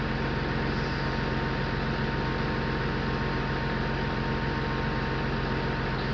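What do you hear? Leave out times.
Diesel power pack of a self-propelled modular transporter (SPMT) running steadily, a constant engine drone with several fixed tones.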